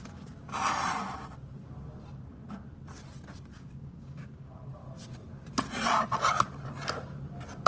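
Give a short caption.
Short, scattered rubbing and scraping handling sounds.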